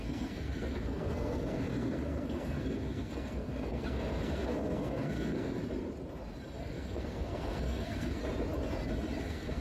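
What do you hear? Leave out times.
Freight train of loaded flatcars rolling past close by: a steady rumble of steel wheels on the rails, with repeated wheel clicks and gentle swells as the cars go by.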